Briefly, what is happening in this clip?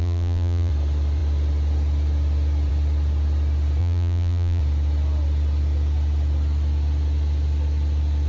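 Steady, loud drone of a light high-wing airplane's engine and propeller in level flight, heard inside the cabin.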